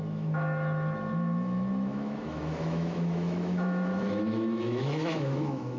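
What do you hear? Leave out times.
Ferrari F430's V8 engine revving and pulling hard.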